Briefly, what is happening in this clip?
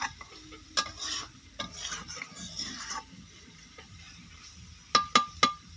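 A metal spatula stirs and scrapes chicken and potatoes in thick masala in a metal kadai, with the sizzle of frying.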